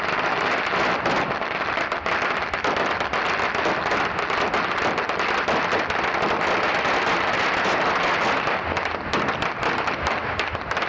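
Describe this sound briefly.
A very long pagara, a Surinamese string of firecrackers, going off in a dense, unbroken rapid crackle of small bangs.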